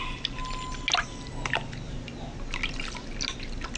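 Diluted dish detergent trickling and dripping from a ladle back into a plastic basin: faint, scattered drips and small splashes, the strongest about half a second in.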